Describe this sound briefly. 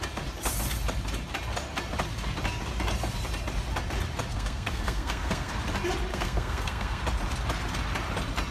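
Freight train of rock hopper cars rolling steadily past close by: a continuous low rumble with wheels clattering over the rail joints, and now and then a brief high-pitched flare.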